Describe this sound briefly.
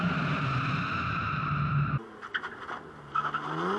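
Rally car engines revving hard and dropping back again and again as the cars slide through tight turns, with tyres skidding on the loose surface. The cars include a BMW 3 Series (E36) and an Opel Astra.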